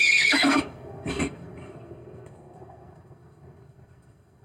Sound effects > Animals
Horses - Mini Horse or Pony, Short Neigh, Close Perspective
A miniature horse neighs. Recorded with an LG Stylus 2022. Can be used for unicorns and pegasuses.